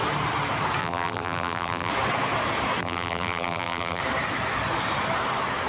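Steady rumble of road traffic passing over the concrete bridge overhead, an even wash with no breaks.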